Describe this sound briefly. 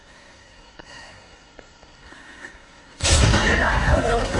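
A woman's faint, tense breathing and a soft gasp over a low background hum.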